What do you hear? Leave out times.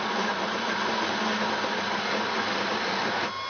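Makita XGT PB002G 40V cordless portable bandsaw cutting through heavy quarter-inch steel strut channel at low speed with a badly worn blade. A long middle stretch is sped up and sounds higher pitched.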